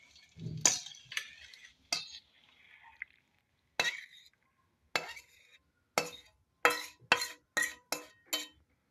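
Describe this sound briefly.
Metal spatula scraping and knocking against a steel wok and serving bowl as cooked curry is scooped out.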